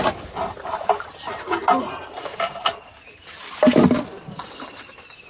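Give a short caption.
Knocks and splashes from a wooden rowboat as plastic-bottle fish traps on lines are handled and thrown into the lake, with water sloshing at the hull. The knocks are scattered and sharp.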